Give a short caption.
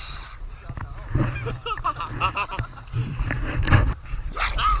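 Seawater sloshing and splashing around a camera held at the water's surface.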